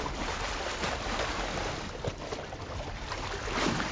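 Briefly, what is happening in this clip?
Water splashing and churning as a hooked bull shark thrashes at the surface beside the boat, mixed with wind on the microphone.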